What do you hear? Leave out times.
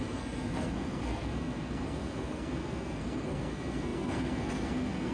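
Electric train running, with a steady high whine of several tones over a low rolling rumble.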